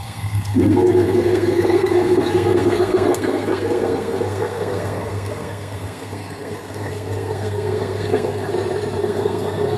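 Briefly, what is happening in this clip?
Garlic and a chili pepper frying in olive oil in a frying pan.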